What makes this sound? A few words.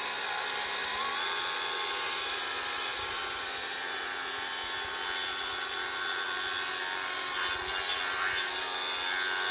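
RC boat motor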